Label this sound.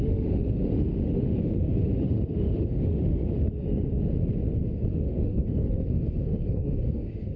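wind noise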